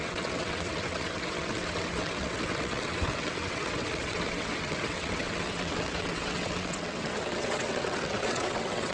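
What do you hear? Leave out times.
Steady rain falling.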